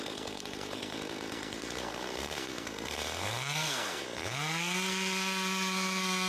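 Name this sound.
chainsaw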